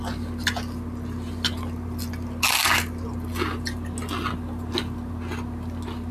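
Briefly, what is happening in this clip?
Close-miked eating sounds: chewing and wet mouth clicks.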